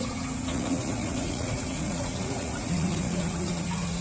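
Kitchen tap running steadily into a rice cooker pot in a stainless steel sink as rice is washed by hand.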